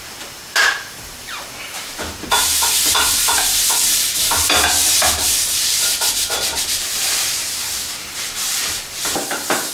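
Salt and olive oil being scrubbed around the inside of a polished cast iron skillet with a paper towel, a gritty rubbing that starts about two and a half seconds in and fades near the end. A sharp knock comes about half a second in.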